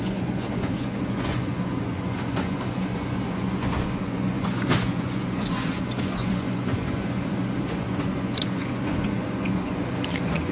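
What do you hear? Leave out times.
Steady low hum of restaurant back-room equipment, with close-up chewing and the rustle and crinkle of a paper food wrapper as a tortilla-wrapped item is handled.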